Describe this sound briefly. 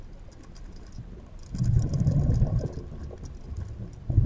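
Muffled underwater noise through a camera's waterproof housing as it is moved about.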